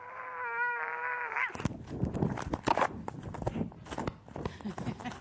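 A cat's drawn-out, wavering yowl for about two seconds, then suddenly a louder cat fight of screeches and scuffling.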